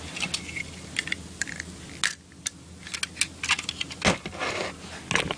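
Irregular clicks and knocks of hard plastic being handled and set down: B-daman toy figures and a gray plastic magazine moved about on a plastic tub lid, with sharper knocks about two, four and five seconds in.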